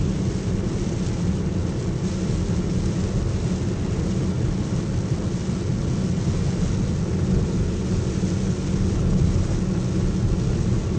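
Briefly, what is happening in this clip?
Steady in-cabin drive noise in heavy rain: engine and tyre hum on wet pavement, with rain hitting the windshield and body.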